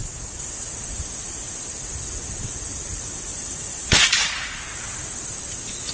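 A single shot from an Anschutz 1913 .22 rimfire target rifle about three and a half seconds in: one sharp crack with a short echo right after. The shot hits a matchhead on the target and lights it.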